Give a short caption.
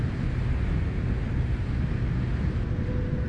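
Motorcycle running at highway speed: a steady low engine drone under heavy wind rush on the microphone.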